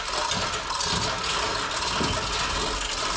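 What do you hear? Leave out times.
Steady mechanical clatter of tools at work on an engine removal, as the last motor-mount bolts come off and the engine is taken up on a chain hoist. It runs in long stretches and stops and starts abruptly several times.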